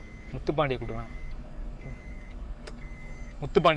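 Steady low rumble of a car's engine and road noise heard inside the cabin, with a man's voice briefly about half a second in and again near the end.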